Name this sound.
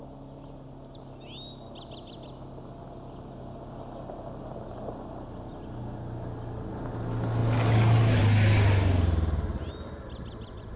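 utility vehicle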